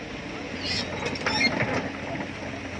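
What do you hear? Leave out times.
Hitachi hydraulic excavator's engine running steadily while its bucket digs a trench in soil.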